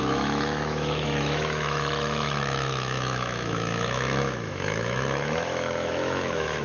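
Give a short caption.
Off-road 4x4's engine revving up and easing off again several times.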